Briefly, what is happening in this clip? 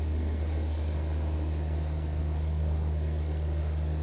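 Passenger train's coaches rolling past at close range.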